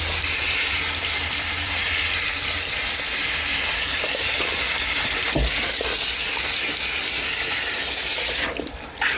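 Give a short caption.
Salon backwash-sink hand sprayer running water over a client's hair, rinsing it after the softening stage of a straight perm.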